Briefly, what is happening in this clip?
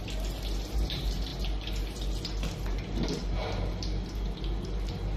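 Oil heating in a nonstick pan on a gas stove, crackling faintly with scattered small pops.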